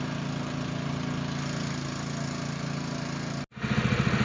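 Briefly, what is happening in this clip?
Small engine of a wooden boat running steadily.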